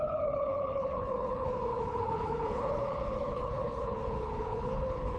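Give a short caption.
A siren wailing.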